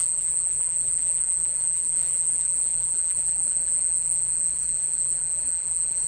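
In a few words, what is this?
insects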